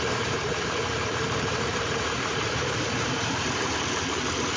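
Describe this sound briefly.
Freshly rebuilt Toyota Land Cruiser diesel engine idling steadily.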